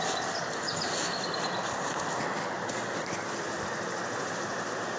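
Homemade black powder fountain burning with a steady hiss and faint crackles, growing slightly louder as it builds.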